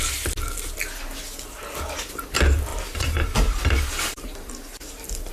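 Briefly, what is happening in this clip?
Close-miked wet eating sounds of rice and curry eaten by hand: chewing with sticky mouth clicks and lip smacks, and squelching as fingers mix the rice.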